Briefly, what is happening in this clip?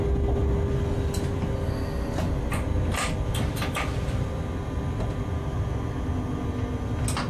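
Low steady rumble and hum inside a locomotive cab, with about a dozen sharp clicks and knocks from cab controls and fittings being handled.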